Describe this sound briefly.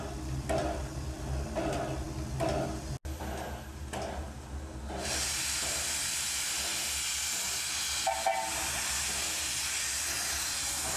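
Narrow-gauge steam locomotive working.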